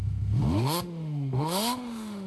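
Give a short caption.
BMW E60 M5's 5.0-litre V10 revved through a Supersprint full 70 mm exhaust, very loud.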